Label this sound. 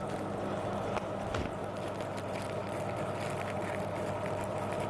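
air pump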